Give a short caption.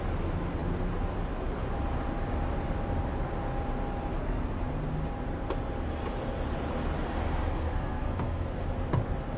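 City street traffic, cars and a bus, as a steady rumble heard from a bicycle waiting at a light.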